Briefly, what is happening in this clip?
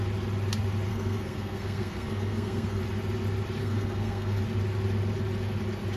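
Steady electrical hum of a running kitchen appliance.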